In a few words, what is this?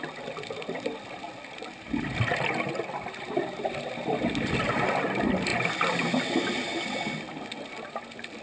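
water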